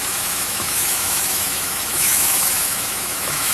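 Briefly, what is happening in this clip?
Julienned chayote and carrots with chicken sizzling in a hot pan as they are stir-fried with a spatula, the hiss swelling now and again as the vegetables are turned.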